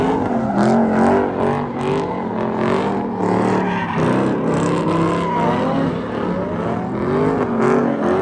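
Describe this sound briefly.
A car's engine revving hard over and over, its pitch rising and falling again and again, with tyres spinning and squealing as the car does donuts.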